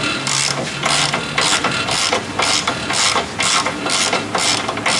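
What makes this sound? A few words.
ratchet wrench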